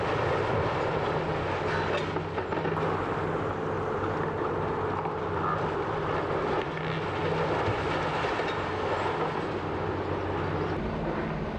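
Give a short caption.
Demolition excavator with a hydraulic crusher on its arm breaking up a concrete, brick and sheet-metal clad building: a continuous crunching and clattering of concrete and cladding breaking and falling, over the excavator's engine running.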